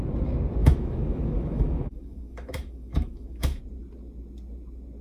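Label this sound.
sewing machine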